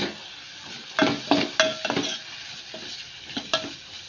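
Steel ladle stirring chopped tomato and onion frying in oil in a metal pot: a steady sizzle with repeated ringing clinks and scrapes of the ladle against the pot, several in a row about a second in and more near the end.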